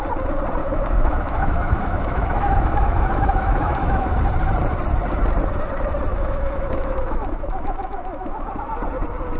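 Electric off-road motorbike's motor whining while riding over rough ground, its pitch drifting up and down with throttle and speed, over a low rumble of tyres and wind.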